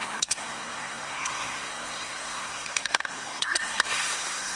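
A metal spoon tapping and clinking against a glass mixing bowl: a couple of taps about half a second in, then a quick run of clinks around three seconds in, one ringing briefly. A steady hiss runs underneath.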